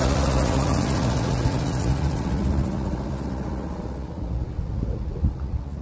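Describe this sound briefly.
A vehicle passing by.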